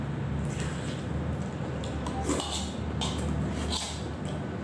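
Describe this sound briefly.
Metal spoon and fork scraping and clinking against a metal wok as noodles are scooped up, mixed with eating noises, over a steady low hum.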